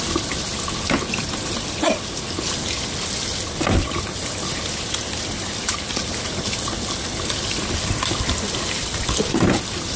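Kitchen tap running steadily into a stainless steel sink as live crabs are rinsed and scrubbed under it, with a few sharp knocks as the crab is handled, the loudest about three and a half seconds in and two near the end.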